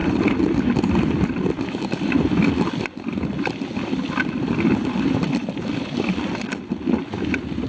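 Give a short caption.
Mountain bike rolling fast along a dirt road, heard from a camera mounted on the bike: a steady rumble of wind rush and tyre noise with rattling jolts from bumps, easing briefly a few times.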